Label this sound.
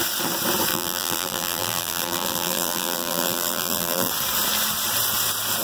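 sizzling meat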